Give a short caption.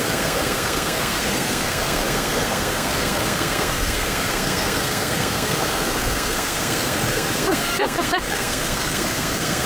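Small waterfall's falling water rushing steadily, heard up close.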